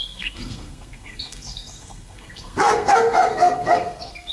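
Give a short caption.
A dog barking repeatedly, in single barks and quick runs of two to four.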